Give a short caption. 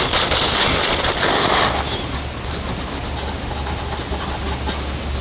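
Brisk scratchy rubbing strokes on model railway track as acrylic paint is worked off the sleepers.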